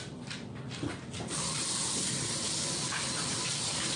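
Kitchen sink faucet turned on about one and a half seconds in, water running steadily into the sink over something held under the stream.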